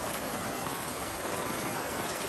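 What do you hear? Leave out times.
Heavy rain pouring down steadily, falling on a fabric awning overhead and on a wooden deck, as an even, unbroken hiss.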